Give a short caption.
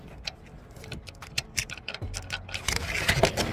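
Light clicks and taps of a gloved hand and a metal pick working among engine-bay parts.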